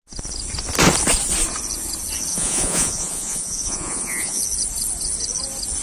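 Field insects, crickets among them, chirping in a steady high-pitched pulsing drone, with two loud knocks or rustles about half a second in.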